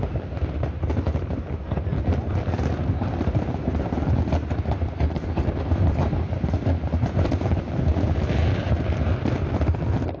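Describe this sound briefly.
Large aerial fireworks display: a dense, continuous barrage of shells bursting and crackling, many overlapping bangs with a deep low boom under them.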